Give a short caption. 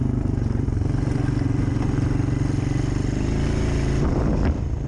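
ATV engine running under way, its pitch rising and falling with the throttle, over a steady low rumble.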